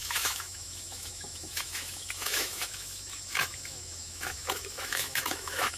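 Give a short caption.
Irregular knocks and scrapes of hand-digging in wet earth, with a steady faint high hiss behind.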